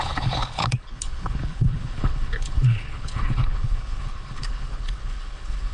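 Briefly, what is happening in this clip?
Metal climbing gear clinking and clicking as a cam and its carabiner are handled and placed in a rock crack.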